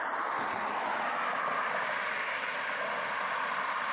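Car tyres on asphalt: a steady hiss of road noise from traffic on the road, swelling slightly in the first second or so.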